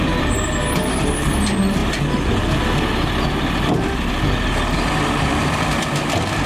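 Automated side-loader garbage truck's diesel engine running steadily while its hydraulic arm grabs and lifts a wheelie bin, with a few faint high squeaks in the first two seconds.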